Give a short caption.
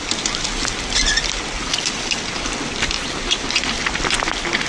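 Rain pattering on a flat mud-and-straw roof.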